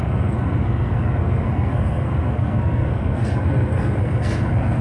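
Steady low machinery drone and hum of a ship's running plant and ventilation, unchanging throughout.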